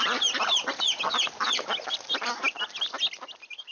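Baby chick peeping in a quick run of short, high, falling cheeps, about four a second, growing fainter near the end.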